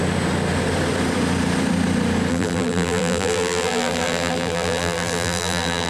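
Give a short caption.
Virgin Voyager diesel multiple unit's underfloor diesel engines running as the train pulls out and passes.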